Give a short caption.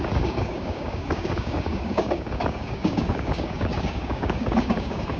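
Passenger train running, heard from inside the carriage: a steady rumble with irregular clacks from the wheels over the rail joints.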